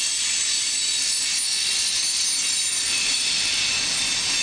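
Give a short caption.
Freight cars of a CN train rolling steadily past, wheels and rails running with a high-pitched squeal that shifts in pitch as the cars go by.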